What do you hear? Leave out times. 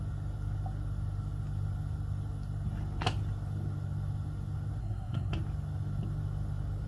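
A wooden spoon stirring payasam in a metal pan on the stove, knocking against the pan a few times as sharp single clicks, over a steady low hum.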